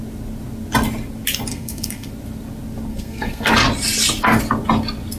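A hardcover picture book being handled and its page turned: a few faint clicks, then a brief paper rustle and a soft knock about three and a half seconds in, over near silence.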